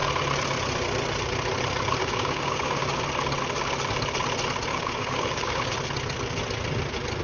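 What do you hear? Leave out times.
1942 Fordson Model N's 4.4-litre four-cylinder petrol/TVO engine running steadily at low revs with an even firing beat while the tractor pulls a two-furrow trailed plough.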